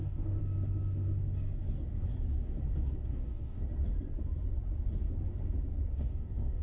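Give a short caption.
A vehicle running in motion: a steady low rumble.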